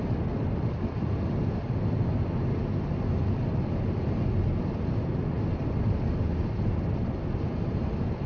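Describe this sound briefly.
Engine and road noise inside the cab of a moving Volkswagen Transporter T6 van: a steady low rumble with tyre hiss.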